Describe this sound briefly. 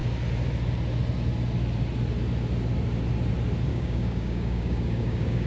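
Steady drone of a Cessna 172's engine and propeller in cruise, heard inside the cabin, with a constant rush of airflow noise.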